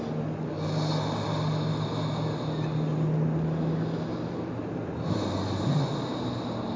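Two long, slow breaths by a person resting in child's pose, over a faint steady low hum.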